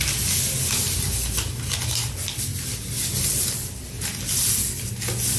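Newspaper rustling and crinkling in several short bursts as it is folded and creased flat by hand, over a steady low hum.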